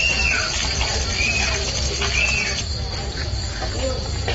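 Night insect chorus: crickets trilling steadily at a high pitch, with a faster pulsing layer that stops about three seconds in. A short call that rises and falls sounds three times over the first three seconds, with a few light knocks.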